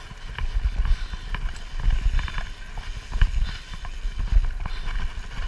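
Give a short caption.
Mountain bike riding over a rough dirt track, picked up by a camera mounted on the handlebars: a constant low rumble of bumps and wind on the microphone, with irregular clicks and rattles from the bike.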